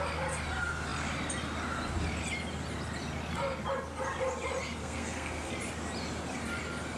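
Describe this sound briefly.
Many small birds chirping and calling over one another.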